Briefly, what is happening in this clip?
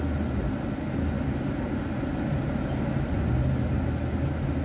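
Car cabin noise.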